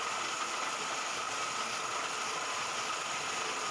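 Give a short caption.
Mini portable borewell drilling rig running steadily while boring a 1.5-inch well, with a constant whine over even mechanical noise.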